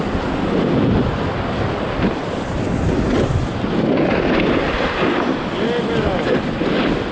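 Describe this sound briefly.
Wind rushing over an action camera's microphone while a snowboard slides down a groomed run, the board's edges scraping on the snow in swelling waves.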